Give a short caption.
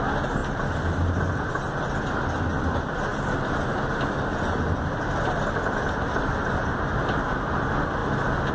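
Volkswagen 17-230 OD city bus driving, heard from inside the cabin: a steady rush of engine and road noise, with a low diesel engine hum that swells and fades several times.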